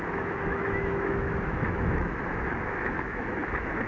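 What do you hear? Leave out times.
Steady wind rush on the microphone mixed with small waves washing onto the beach.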